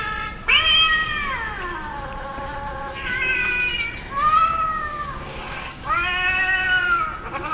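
Halloween black cat decoration playing recorded cat meows: a string of drawn-out meows, each about a second long, rising then falling in pitch.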